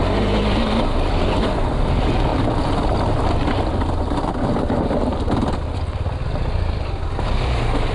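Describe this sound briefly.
KTM motorcycle being ridden on an unpaved dirt track: the engine running with a steady rush of wind and tyre noise and a deep rumble.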